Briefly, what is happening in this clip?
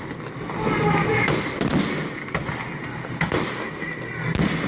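Aerial fireworks display.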